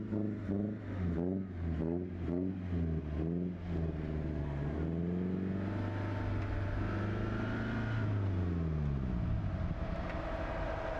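Off-road 4x4 engine revving up and down repeatedly as the vehicle climbs a dirt slope, then running at a steadier pitch, with one slow drop in revs a little past the middle.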